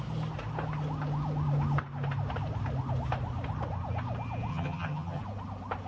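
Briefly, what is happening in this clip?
Fire engine siren on a fast yelp.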